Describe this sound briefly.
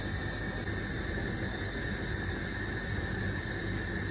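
Dried apricots boiling in a pot of water on a gas stove: a steady, even bubbling noise.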